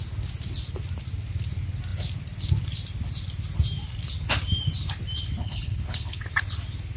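A small bird chirping faintly in a quick series of short, high, falling chirps, a few per second, with a few faint clicks among them.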